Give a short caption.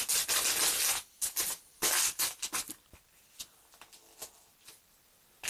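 Paper being handled, crinkling and rustling in three short bursts with small clicks.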